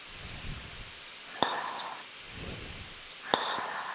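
Two faint computer mouse clicks, about two seconds apart, each followed by a brief soft rustle, against near-silent room tone.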